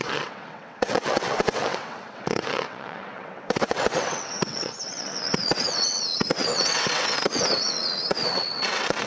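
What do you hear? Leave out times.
Consumer fireworks batteries firing, a fast, steady string of launch thuds and aerial bangs.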